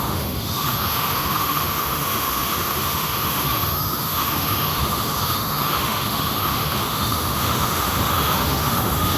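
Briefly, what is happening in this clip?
Propane weed burner torch burning with a steady hiss as its flame chars wooden boards black.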